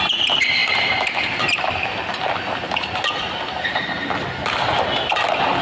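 Badminton rackets striking a shuttlecock again and again in a fast doubles rally, each hit a sharp crack, with short squeaks of court shoes on the mat between strokes.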